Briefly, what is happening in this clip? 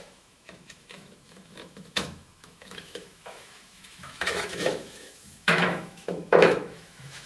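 Hands handling and fitting parts into a small painted plywood box: irregular rubbing, scraping and knocking of wood, with short clicks.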